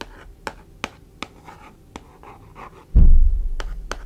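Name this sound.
book cover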